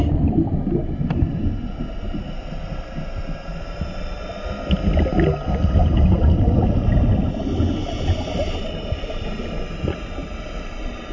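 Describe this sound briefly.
Scuba diver breathing through a regulator underwater.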